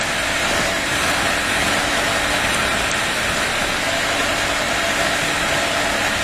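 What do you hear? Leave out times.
Honda XR250 single-cylinder four-stroke dirt bike cruising at a steady speed, its engine running under wind rush on the camera microphone. The sound stays steady throughout.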